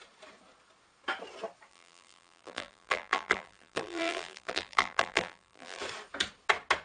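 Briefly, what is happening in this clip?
Metal hoops being knocked down onto the wooden staves of a barrel-style lampshade with a hammer and a wooden hoop driver: a run of irregular sharp wooden knocks, some with a brief metallic ring, mixed with hoop-on-wood scraping.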